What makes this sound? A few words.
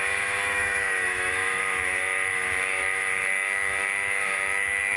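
outboard motor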